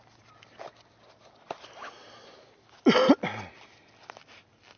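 A sudden, short, loud burst of churning and splashing from the river about three seconds in, which the boater guesses is swamp gas erupting up from deep in the water.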